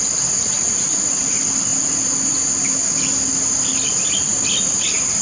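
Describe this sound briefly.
Steady, high-pitched insect chorus, a continuous shrill drone.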